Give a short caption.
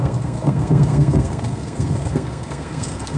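Heavy rain pouring steadily, with thunder rumbling several times.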